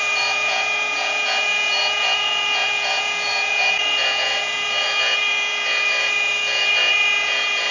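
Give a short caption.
A surface grinder's abrasive wheel grinding the flat end face of a hardened 4140 steel round bar: a steady high-pitched whine over a grinding hiss.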